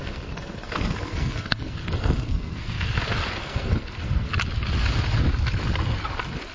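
Wind rushing over a mountain bike camera's microphone while riding, with tyres rolling over dry fallen leaves and sharp knocks as the bike rattles over bumps. The rush is loudest in the middle and eases near the end.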